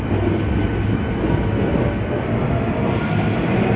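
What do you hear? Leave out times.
Hankyu 1300 series electric train pulling out of the station and accelerating past: the traction motors whine, rising in pitch as it gathers speed, over the rumble and clatter of its wheels on the rails.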